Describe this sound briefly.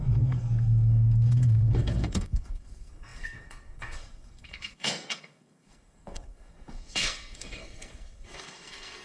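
Short hissing bursts from an aerosol lubricant spray can, among a few sharp clicks.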